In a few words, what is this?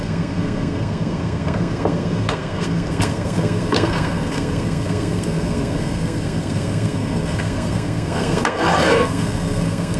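kitchen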